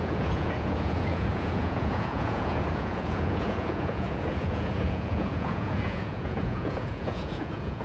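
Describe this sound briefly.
Freight train rolling past, its wheels clacking over the rail joints.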